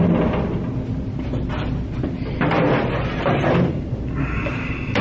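Kitchen equipment being handled: soft knocks and rubbing, then a sharp knock near the end.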